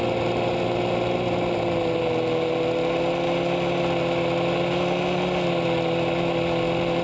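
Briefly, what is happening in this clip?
Electric motors and propellers of an F450 quadcopter, heard from the GoPro on its frame.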